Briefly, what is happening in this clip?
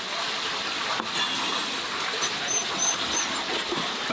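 A few dull knocks of a cleaver chopping on a wooden board, over a steady noisy background.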